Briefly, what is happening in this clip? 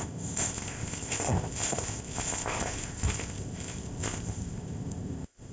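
Plastic bubble wrap crinkling and crackling as it is pulled off a boxed figure by hand, with many small sharp crackles and a few louder snaps.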